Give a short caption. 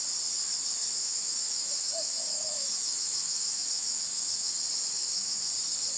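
A steady, high-pitched insect chorus drones, the loudest sound.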